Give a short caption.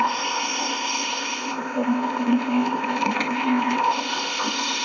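Scuba regulator breathing heard underwater.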